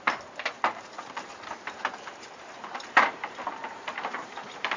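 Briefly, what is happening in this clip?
Irregular light taps and clicks.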